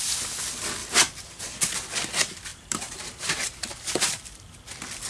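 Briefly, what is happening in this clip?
Packaging being handled and unwrapped.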